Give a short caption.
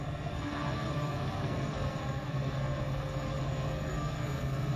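WDP4D diesel-electric locomotive, with its EMD 16-cylinder two-stroke engine, running hard with a steady low drone as it approaches and passes.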